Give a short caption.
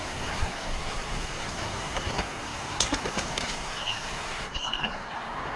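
Steady outdoor hiss, even like light rain.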